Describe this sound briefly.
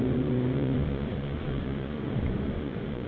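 Mini Cooper S's 2.0-litre turbocharged four-cylinder engine and tyre noise, heard from inside the cabin while driving.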